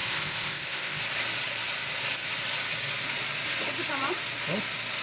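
Chicken masala frying and sizzling steadily in a large iron kadai as it is stirred with a metal ladle. A voice cuts in briefly about four seconds in.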